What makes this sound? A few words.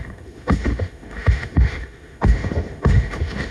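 knock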